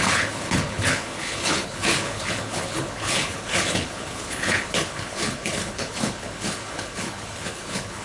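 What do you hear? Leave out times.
Hands kneading and rounding a soft yeast dough on a silicone pastry mat: faint, irregular pats and soft knocks of the dough against the mat.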